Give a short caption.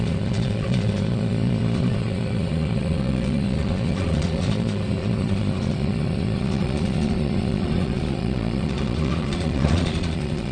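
Mercedes-Benz O345 Conecto city bus under way, heard from inside the passenger cabin.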